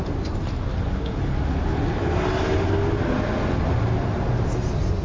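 Motor traffic rumbling steadily, with a vehicle passing and swelling a little louder about halfway through.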